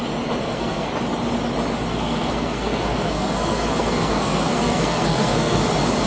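Low engine rumble with a faint hum, steady and slowly growing louder.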